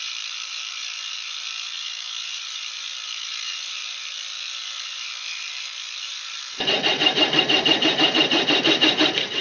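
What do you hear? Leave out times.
Knee mill running a boring bar that cuts a steel journal on a cement mixer yoke at slow feed, a steady machining sound with a fast, even pulse each turn of the spindle.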